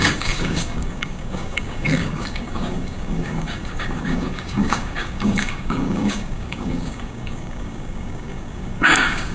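Two Pembroke Welsh corgi puppies play-fighting: a steady run of low play growls and grunts with small scuffling sounds, and one short loud outburst about eight and a half seconds in.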